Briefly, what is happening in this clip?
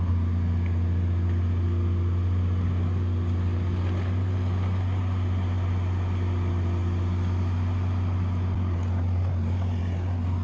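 Amphibex amphibious ice-breaking excavator's engine running at a steady, even speed, a constant low drone while its hydraulic digger arm works the bucket in the ice.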